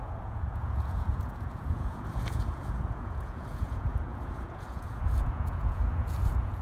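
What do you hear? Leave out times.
Wind buffeting the microphone: an uneven, gusty low rumble under a steady hiss.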